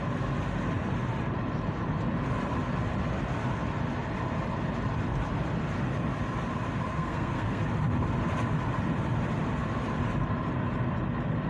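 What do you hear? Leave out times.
A car pulling away from a standstill and driving on.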